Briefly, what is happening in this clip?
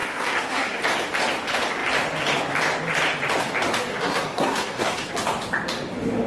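Audience applauding with many hands clapping.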